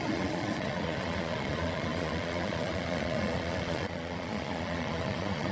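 Metal lathe running steadily, turning a steel workpiece while a twist drill in the tailstock bores into its end: a constant mechanical hum.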